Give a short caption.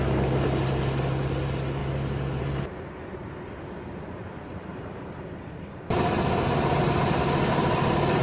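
Street-sweeping truck at work: its engine running under a steady hiss from the rotating brush and water spray.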